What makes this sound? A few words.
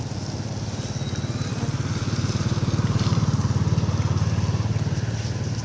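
vehicle engine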